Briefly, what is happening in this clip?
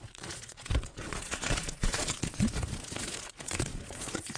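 Crumpled aluminium foil being crinkled and squeezed in the hands right up against a microphone.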